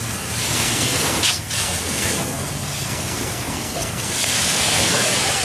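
Small surf washing onto a sandy shore, the wash swelling twice and strongest near the end, with wind rumbling on the microphone.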